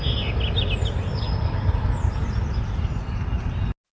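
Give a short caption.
Outdoor ambience of birds chirping and calling over a steady low rumble.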